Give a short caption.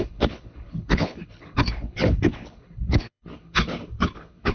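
Metal shovels repeatedly striking and scraping into dry clay soil as two people dig, with loose dirt thrown.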